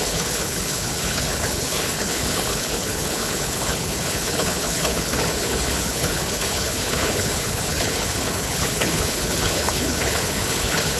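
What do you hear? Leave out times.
Steady low rumble and hiss of a running vehicle.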